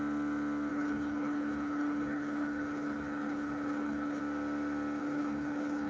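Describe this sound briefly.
Motorboat engine running at a steady speed under way, one even tone that holds its pitch throughout.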